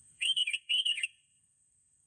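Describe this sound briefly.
Sooty-headed bulbul (kutilang) calling.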